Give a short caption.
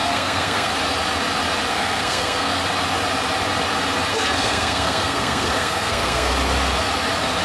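A steady hiss with a couple of faint metal taps from a small hammer working a part held in a bench vise.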